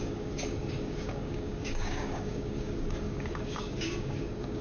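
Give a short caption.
Wire whisk beating cheese sauce in a stainless steel pot.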